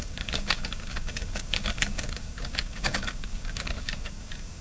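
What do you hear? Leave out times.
Typing on a computer keyboard.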